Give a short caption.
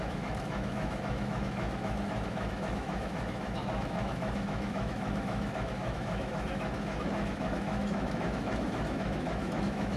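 Sawmill machinery running steadily with a constant hum, with no cutting heard.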